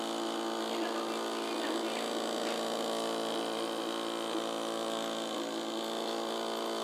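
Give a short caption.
The 4M Doodling Robot's small battery motor, spinning an off-centre weight, buzzing steadily. The buzzing sets the robot vibrating on its marker legs across paper.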